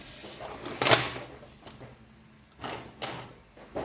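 A sterling silver miniature car is handled and set down on a workbench. There is one sharp knock about a second in, then a few softer knocks and scrapes near the end.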